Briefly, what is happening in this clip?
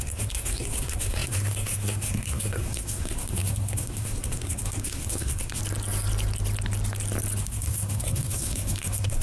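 Persian cats eating close to the microphone: quick, crisp chewing and biting clicks that go on throughout, over a steady low hum.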